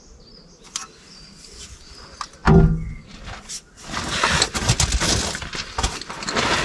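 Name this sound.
knock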